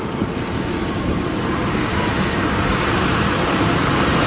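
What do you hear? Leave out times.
Case IH tractor's diesel engine pulling a loaded maize-silage trailer, growing louder as it comes up the track and passes close by, its engine note shifting in pitch a few times.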